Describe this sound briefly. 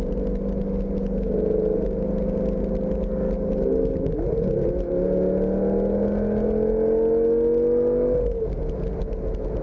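Lamborghini engine heard from inside the open cabin, running steadily at cruise.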